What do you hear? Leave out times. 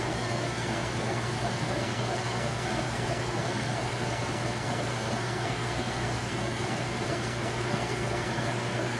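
Kenmore 70 series direct drive top-load washer in its rinse spin: the motor and spinning basket give a steady, unchanging hum with a strong low drone.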